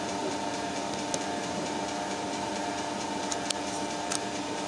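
Colchester Triumph 2000 lathe running steadily at slow speed under power feed, cutting an internal thread with a boring-bar threading tool: a constant machine hum with a faint steady whine and a few light ticks.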